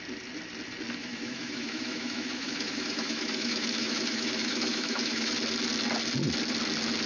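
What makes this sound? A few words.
model locomotive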